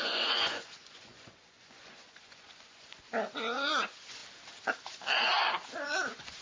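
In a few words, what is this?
macaw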